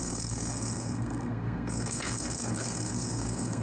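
A plastic stadium cup shaken as a rattle, something loose inside it rattling, in two spells of shaking with a short pause between.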